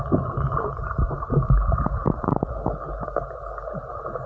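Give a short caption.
Muffled underwater sound picked up by an action camera held just under the surface: water sloshing and gurgling, with a low rumble and frequent dull knocks and bumps as the camera moves in the water.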